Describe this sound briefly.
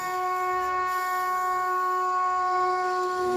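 Horn of an Indian Railways WAP-7 electric locomotive sounding in long, steady blasts of several tones together.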